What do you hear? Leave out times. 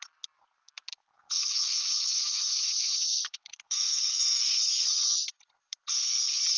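Turning chisel cutting a spinning wooden blank on a wood lathe: a steady high hiss of shavings peeling off.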